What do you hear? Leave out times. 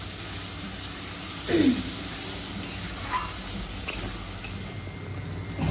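Onion-tomato spice masala and potatoes sizzling in oil in a metal wok while a steel spatula stirs and scrapes the pan. It is the masala being fried down until the oil separates.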